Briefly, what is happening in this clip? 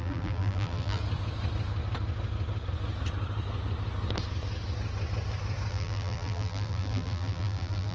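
Rear-mounted air-cooled V4 of a ZAZ-968M Zaporozhets idling steadily.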